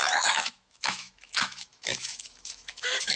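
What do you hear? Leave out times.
A mini pig eating watermelon: wet, crunchy bites and smacking chews in short irregular bursts.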